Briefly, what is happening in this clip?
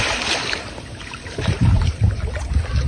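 Pool water splashing and sloshing as a jaguar paddles and lunges in it.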